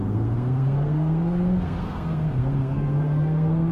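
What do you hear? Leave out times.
Car engine accelerating hard at full throttle, heard from inside the cabin.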